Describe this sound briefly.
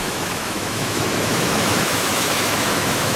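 Storm surf crashing and washing over a rocky shoreline in a steady rush of wave noise, driven by a strong southwesterly (lodos) gale.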